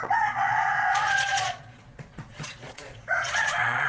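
Two rooster crows: a long crow that sags slightly in pitch at its end, then a second one starting about three seconds in.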